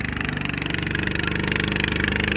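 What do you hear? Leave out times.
Racing boat engines running hard at speed, with a steady rush of water and wind.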